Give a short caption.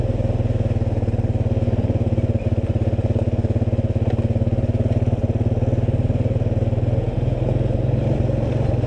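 ATV engine running at a low, steady speed as the quad is ridden slowly along a rough trail.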